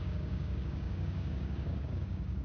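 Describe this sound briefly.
ATV engines running, a steady loud low drone with no pauses, as quads churn through a mud hole.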